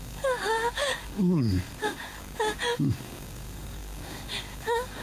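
Several short, separate cries and exclamations from a person's voice, some sliding steeply down in pitch, with quiet gaps between them.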